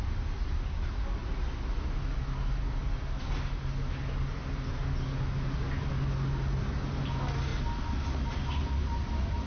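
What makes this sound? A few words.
ship ventilation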